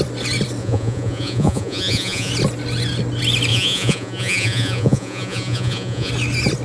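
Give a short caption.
Axial SCX24 micro RC crawler's tiny motor and gearbox whining in short, rising and falling squeaky bursts as it is throttled on and off while crawling over rocks, with scattered clicks of the tyres and chassis knocking on stone.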